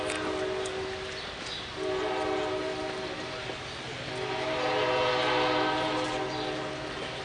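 Horn of an approaching MBTA commuter rail train sounding three long blasts: the first already sounding, then two more after short breaks about one and a half and three and a half seconds in. Each blast is a steady chord of several tones.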